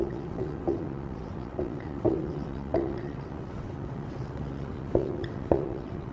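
Marker pen writing on a whiteboard: about nine irregular taps and strokes of the tip on the board, each followed by a short ring.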